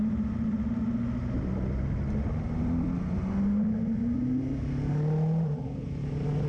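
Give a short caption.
Motorcycle engine climbing a steep road, its pitch rising several times as it accelerates and dropping back at each gear change.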